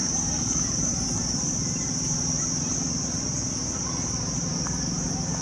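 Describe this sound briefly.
A steady, high-pitched insect chorus that drones without a break, over an uneven low hum.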